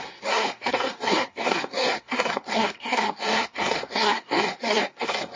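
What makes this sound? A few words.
saw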